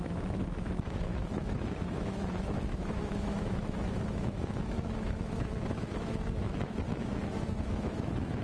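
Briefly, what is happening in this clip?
Multirotor drone's motors and propellers whining steadily over wind rush on its onboard microphone, the pitch shifting and wobbling as the motors change speed.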